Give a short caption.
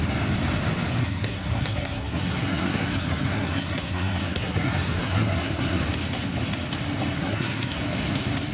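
Freight train of white bulk-powder hopper wagons rolling past close by, a steady rumble with the wheels clattering over the rail joints.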